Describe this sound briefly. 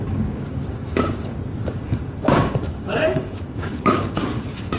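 Badminton rackets striking a shuttlecock during a doubles rally.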